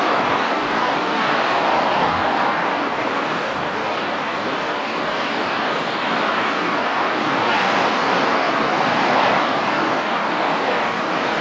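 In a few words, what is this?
ambient noise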